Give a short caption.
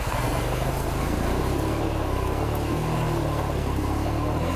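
Royal Enfield Himalayan's 411 cc single-cylinder engine revving up and down as the motorcycle fords a shallow creek, with water splashing around the wheels.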